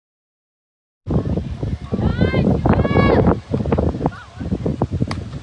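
Silence for about a second, then people at a softball game shouting and cheering, with a few high, rising-and-falling shouts in the middle. Wind buffets the microphone throughout the loud part.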